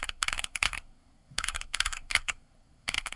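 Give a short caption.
Typing on a Monsgeek M3W mechanical keyboard with V3 Cream Blue Pro switches and PBT keycaps.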